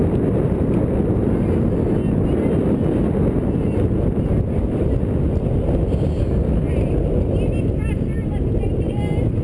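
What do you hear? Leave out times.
Wind buffeting the microphone: a steady, loud, rough low rumble.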